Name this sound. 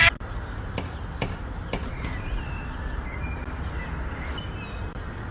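cat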